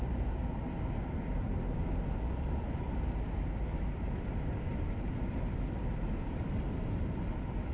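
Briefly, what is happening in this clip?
Steady low rumble of a car driving along a road, engine and tyre noise with no change in level.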